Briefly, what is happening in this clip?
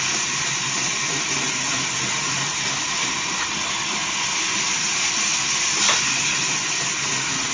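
Large vertical band saw running and ripping a timber plank, a steady high hiss, with a few short knocks of the wood on the table.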